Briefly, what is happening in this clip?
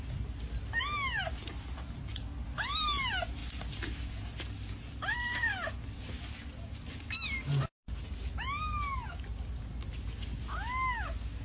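Kitten meowing again and again.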